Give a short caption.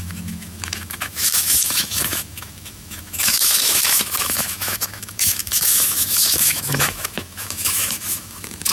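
Pages of a thin paper quick-start booklet being leafed through by hand: faint, irregular rustles and flicks of paper.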